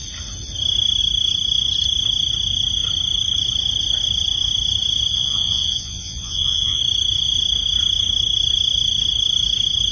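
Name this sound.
cricket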